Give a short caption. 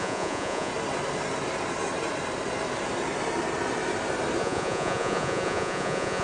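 High-pressure gas wok burner running under a wok: a loud, steady, even rushing noise.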